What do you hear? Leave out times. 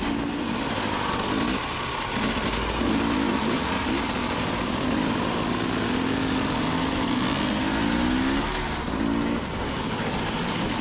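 Enduro motorcycle engine heard from the rider's seat, its revs climbing and dropping back again and again as it pulls through the gears, over a steady rush of noise.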